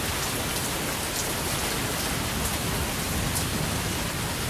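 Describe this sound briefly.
Steady rain falling during a thunderstorm.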